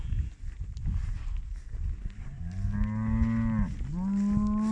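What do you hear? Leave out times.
A herd of Tuli cattle mooing: many long calls one after another, often overlapping and several rising in pitch.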